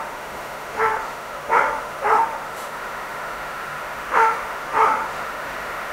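An animal giving six short, separate calls, the first the loudest, over a faint steady high tone.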